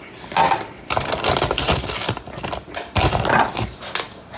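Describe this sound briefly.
Irregular clicks, taps and rustles of seasoning being measured: a measuring spoon clinking and scraping against a glass spice jar, and a zip-top plastic bag crinkling, with a few louder knocks.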